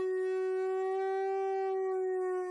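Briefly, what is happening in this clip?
Alaskan Malamute howling.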